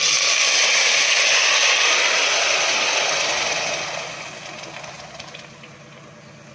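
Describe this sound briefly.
Whole spices frying in hot oil in a stainless-steel pot, with small scattered pops and crackles.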